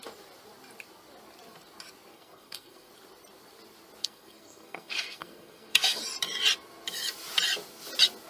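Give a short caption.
Metal fork and spoon scraping and clinking against a ceramic plate while scooping up rice. It starts as occasional taps.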